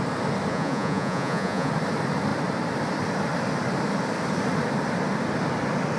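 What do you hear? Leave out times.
Ocean surf breaking and washing ashore.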